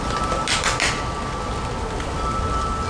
Soundscapes > Nature
Morning Sounds January
The sounds I often wake up to in January. This is a continuous and unedited clip from an unattended setup used to monitor the birds flying over or near my garden. Sounds that can be heard: Wing clap Woodpigeon Feral pigeon (rock dove/rock pigeon) Wind chimes Rain Clippy mic attached to a Zoom H1essential and left overnight.
wood-pigeon, wind-chimes, feral-pigeon, rain, wind, soundscape, woodpigeon, january, pigeon, Zoom-H1e